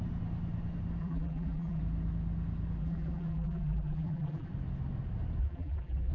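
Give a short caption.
Cummins ISX diesel engine of a Kenworth W900L heard from inside the cab, pulling the truck along at low speed.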